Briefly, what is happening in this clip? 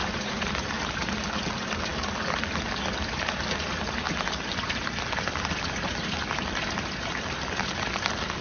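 Water pouring steadily from a pipe into a koi pond and splashing on its surface, mixed with rain falling on the water.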